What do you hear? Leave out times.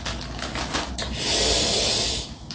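Crinkling of a clear plastic bag of small Lego pieces being handled.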